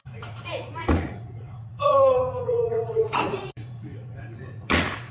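A few sharp knocks of a plastic lid being tossed and landing hard, with a drawn-out vocal cry falling in pitch between them.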